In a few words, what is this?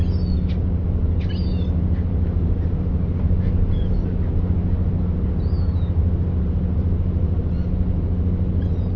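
gull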